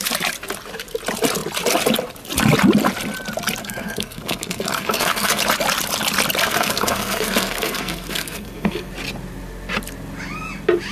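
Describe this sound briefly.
Water mixed with molasses being scooped up and poured back into a metal basin, splashing and trickling in uneven spells as the solution is mixed.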